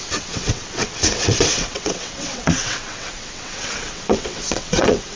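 Handling noise from a handheld phone being moved about: a handful of soft, scattered knocks and rubs over a quiet room.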